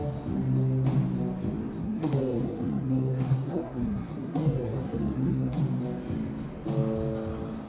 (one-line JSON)
{"title": "Minsk, Prospekt Nezavisimosti - No Wave Busker", "date": "2014-05-04 18:40:00", "description": "Busker in an underpass, playing songs from Soviet films on his bass accompanied by a drum machine.", "latitude": "53.90", "longitude": "27.56", "altitude": "217", "timezone": "Europe/Minsk"}